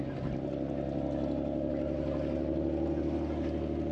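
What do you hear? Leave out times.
Boat's outboard engine running.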